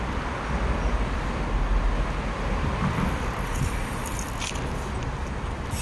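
Steady rumble of road traffic on the highway bridges overhead, mixed with river-bank ambience. Brief high hissing bursts come about halfway through and again near the end.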